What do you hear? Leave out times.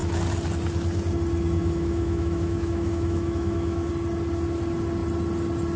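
Single-shaft shredder processing aluminum can pull-tabs, its motor and gearbox running with a steady hum and a steady whine.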